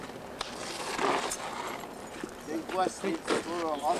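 Men's voices talking, with a single sharp click about half a second in and a brief rustle a little over a second in.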